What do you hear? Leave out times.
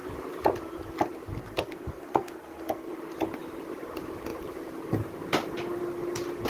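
Children's board books and paperbacks being handled in a cardboard box: irregular taps and knocks as books are picked up, flipped open and set back down. A steady background hum runs underneath.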